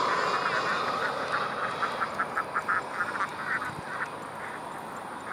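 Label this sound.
airliner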